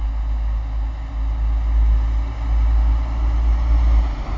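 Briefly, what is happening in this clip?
Dense road traffic: vehicles pass close by one after another over a constant low rumble, each swelling and fading. The loudest pass.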